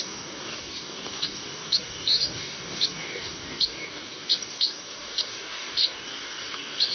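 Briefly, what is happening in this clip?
Chestnut munias calling.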